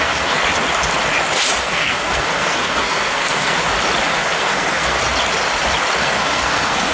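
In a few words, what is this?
river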